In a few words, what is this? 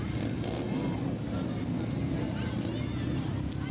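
siren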